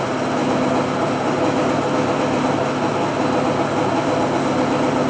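Steady mechanical hum with a constant low drone from a Denison hydraulic tensile testing machine running, slowly pulling an 8 mm steel chain under a load of about 40 kN.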